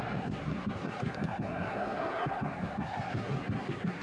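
Football stadium crowd cheering a home goal, over a run of irregular low thumps, several a second.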